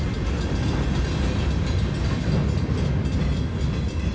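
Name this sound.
freight train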